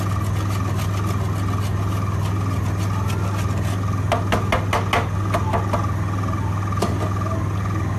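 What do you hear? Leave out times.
A steady low mechanical hum throughout.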